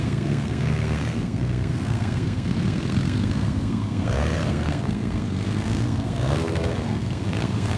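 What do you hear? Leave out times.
Small underbone motorcycle engines racing on the track, several running at once.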